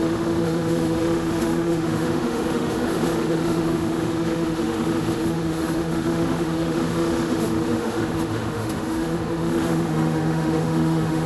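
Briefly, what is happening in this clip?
Honeybees buzzing at a hive entrance: a steady drone of many bees' wings.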